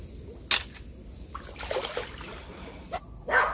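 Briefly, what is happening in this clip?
A dog barking several times in short calls, while a hooked tambaqui splashes at the water's surface.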